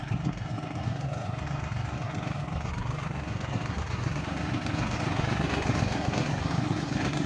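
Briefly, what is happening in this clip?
Small tractor's diesel engine running steadily while it works between crop rows, with a rattling knock to its note.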